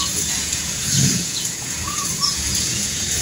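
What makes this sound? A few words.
bird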